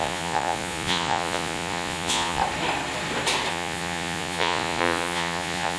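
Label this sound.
spatula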